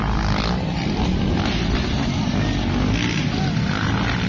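Motocross dirt bike engines running on the track, a steady loud mechanical noise, with spectators' chatter mixed in.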